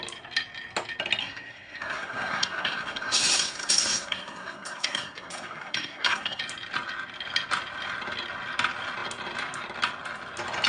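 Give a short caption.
Glass marbles rolling down a HABA wooden zigzag marble slope, a steady rumble full of small clicks as they bounce through the carved curves.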